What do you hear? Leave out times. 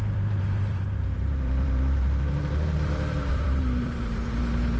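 Hägglunds Bv206 tracked carrier's engine running at a steady idle, heard from inside the cab.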